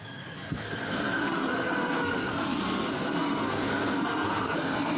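Two coupled DB Class 423 electric S-Bahn units approaching and passing close by. The noise of wheels on rail builds over the first second into a steady, loud rumble and rush, with a faint high whine that falls slightly in pitch.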